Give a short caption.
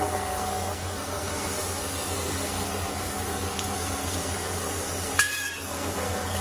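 Corn grinding machine's motor and blower running with a steady hum, while metal buckets and the discharge pipe are handled with clanks.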